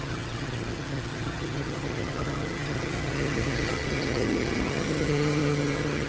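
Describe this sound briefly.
Bass boat's electric trolling motor humming steadily.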